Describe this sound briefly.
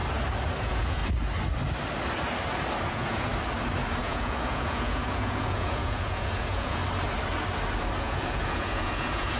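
Storm wind buffeting the microphone: a loud, steady rushing with a deep rumble, mixed with road traffic noise.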